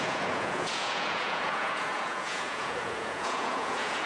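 Ice hockey play in a rink: a steady wash of rink noise with several sharp, hissy strokes of skates and sticks on the ice.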